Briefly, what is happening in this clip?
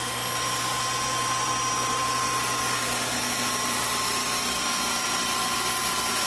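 Walkera Lama 400 RC model helicopter's electric motors and rotor blades whining steadily in flight.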